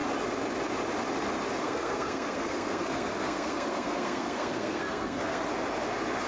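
Hot air balloon's propane burner firing in one long, steady blast, heating the air in the envelope.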